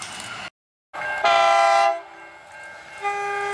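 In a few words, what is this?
train horn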